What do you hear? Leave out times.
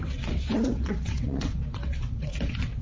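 Four-week-old puppies scrambling about a playpen: scattered light taps, scuffs and scratches of small paws and claws on foam floor mats and plastic panels.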